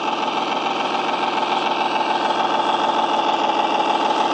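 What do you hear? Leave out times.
Six-wheeled RC crawler truck running, a steady mechanical drone that grows gradually louder as the truck drives closer over rocky ground.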